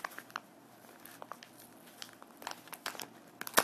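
Anti-static bag being opened and handled: irregular small crinkling crackles of the plastic, with one louder snap near the end.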